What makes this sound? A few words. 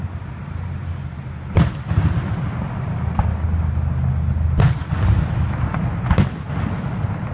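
fireworks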